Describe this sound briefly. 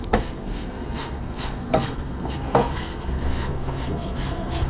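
Wooden spatula stirring and scraping crumbly gram flour roasting in ghee in a nonstick pan: a run of uneven scrapes and light knocks against the pan.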